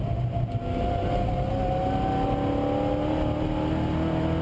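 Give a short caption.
Triumph TR7's Rover V8 engine heard loud from inside the stripped race-car cabin, revving hard through the gears on track.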